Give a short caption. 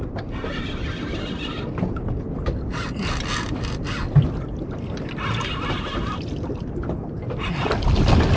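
Wind and water noise aboard a small boat while a snapper is played on rod and reel, with short bursts of fishing-reel noise as the fish runs and is wound in. A couple of sharp knocks.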